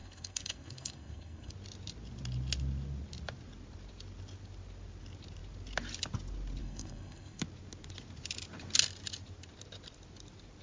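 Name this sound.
electric motor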